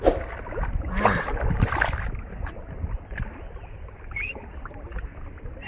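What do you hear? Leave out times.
Pond water splashing and sloshing in several short bursts as a person wades and works their hands through the water and floating water hyacinth.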